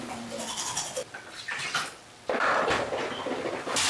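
Manual toothbrush scrubbing teeth, with a short, sudden louder burst about two and a half seconds in. Near the end a tap is turned on and water runs into the sink with a steady hiss.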